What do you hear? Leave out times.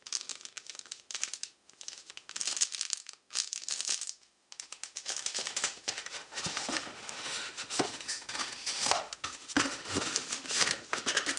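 Plastic packaging crinkling as a motherboard is unboxed: the anti-static bag and cables in a clear plastic bag handled, along with cardboard box parts. It comes in irregular bursts with a few short pauses.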